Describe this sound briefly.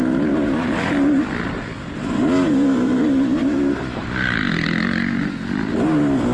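Off-road dirt bike engine revving hard and falling back again and again as the rider works the throttle through a wooded trail, with brief throttle-off dips and scattered knocks and clatter from the bike over rough ground.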